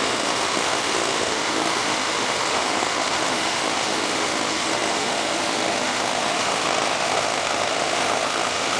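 Lancair Legacy's uncowled piston aircraft engine idling steadily on its first-ever run, with the propeller turning.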